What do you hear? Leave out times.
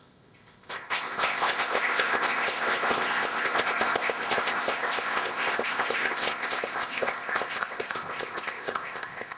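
Theatre audience applauding.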